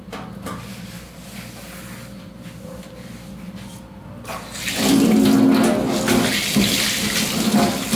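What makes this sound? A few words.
kitchen tap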